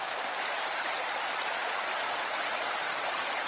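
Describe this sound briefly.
Mountain stream running steadily, an even rushing of water.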